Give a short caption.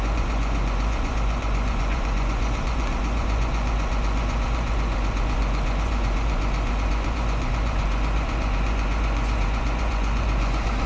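1995 GMC TopKick wrecker truck's engine idling steadily while its boom controls are worked.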